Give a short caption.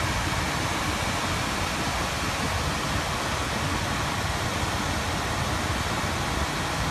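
Heil gas furnace blower, a squirrel-cage fan wheel, running: a steady rush of moving air over a low motor rumble. The blower is failing, turning too slowly to move enough air, which was freezing up the A/C coil.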